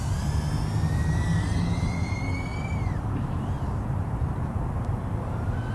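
Small whoop FPV quadcopter's motors and propellers whining in flight. The pitch climbs for about three seconds as the throttle goes up, then falls away, and the whine comes back lower near the end, all over a steady low rumble.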